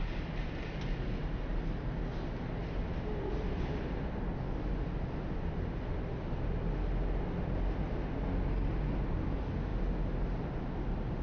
Kon. Maria Hendrikaplein, Gent, België - Fietsenstalling Gent St. Pieters
Underground bicycle parking, trains passing overhead